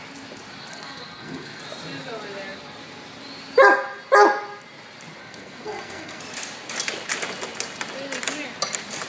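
A basset hound barks twice about three seconds in, half a second apart. Around it are the quieter scuffles and small clicks of several dogs playing, busier in the last few seconds.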